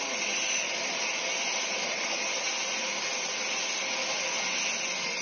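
Large sawmill band saw running and cutting lengthwise through a log as it is fed along the carriage: a steady, high-pitched hiss of the blade in the wood.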